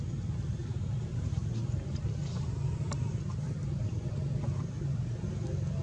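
Steady low rumble of a running motor, with one faint click about two and a half seconds in.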